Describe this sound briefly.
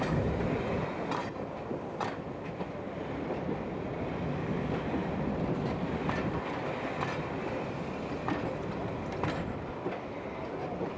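Passenger coaches rolling slowly past at close range, the wheels knocking and clicking irregularly over rail joints, with a light wheel squeal at times.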